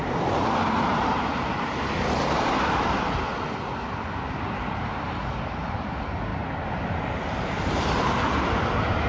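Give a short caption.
Road vehicles passing one after another, each swelling and fading.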